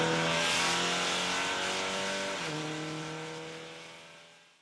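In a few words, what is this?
race car engine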